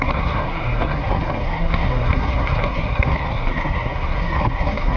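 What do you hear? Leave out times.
Off-road vehicle driving along a rough dirt trail, heard from a hood-mounted camera: a loud, steady rumble of engine and rushing air, with scattered knocks and rattles from bumps in the track.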